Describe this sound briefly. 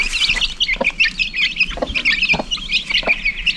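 A flock of baby chicks peeping continuously in high, rapid chirps.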